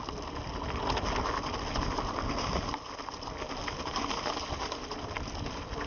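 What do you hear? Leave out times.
Mountain bike riding fast down a loose gravel and stone trail: tyres crunching over the stones, and the bike rattling and knocking with each jolt.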